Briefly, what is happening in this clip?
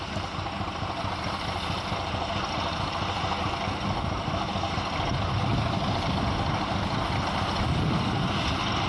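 ChME3 diesel shunting locomotive's six-cylinder engine working under load, pouring black smoke, as it hauls a freight train.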